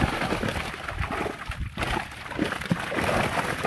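Continuous irregular splashing and sloshing of fish thrashing in a seine net drawn tight in shallow pond water, with water churned as men wade and handle the catch.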